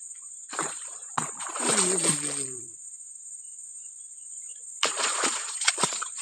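A hooked fish splashing and thrashing at the water's surface as it is reeled in to the bank, in several short broken bursts about five to six seconds in, with one more splash near the end. A short wordless voice sound with falling pitch comes about one and a half seconds in.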